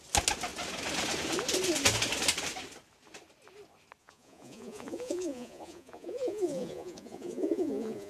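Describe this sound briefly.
Domestic pigeons cooing in a loft: repeated low, wavering coos in three bouts with short pauses between them.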